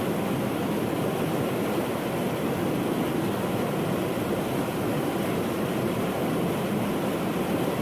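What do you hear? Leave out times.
Creek rapids below Cascade Falls rushing over rocks.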